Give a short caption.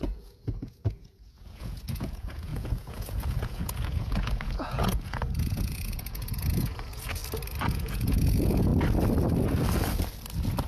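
Mountain bike rolling down a rough rocky dirt trail: frame and handlebars rattling and knocking over rocks and roots, with wind rumbling on the microphone.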